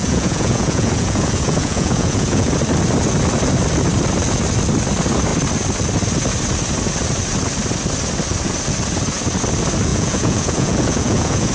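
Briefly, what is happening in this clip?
Helicopter running steadily, heard from on board: a constant rotor and engine noise with a steady high whine over it.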